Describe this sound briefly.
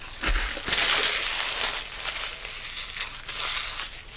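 Foil trading-card pack wrappers crinkling and rustling in the hands, with small clicks of cards being handled.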